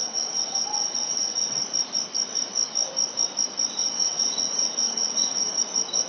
Crickets at night (2)
Crickets at night.
Location: Nono, Cordoba, Argentina.